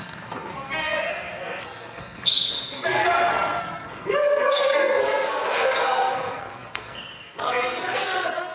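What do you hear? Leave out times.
Basketball game in a large gym: players shouting and calling to each other, with a basketball bouncing on the wooden floor, all echoing in the hall.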